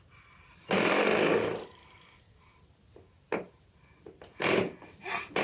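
A spring door stopper is flicked and springs back with a buzzy twang about four times. The first, about half a second in, is the loudest and longest.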